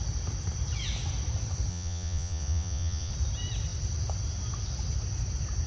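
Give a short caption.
Outdoor ambience: insects keep up a steady high-pitched drone over a constant low rumble.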